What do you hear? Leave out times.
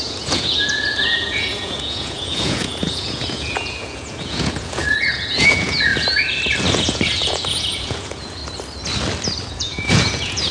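Woodland birdsong: several birds chirping and calling together with many quick, short rising and falling notes. Irregular sharp knocks or steps sound now and then underneath the birdsong.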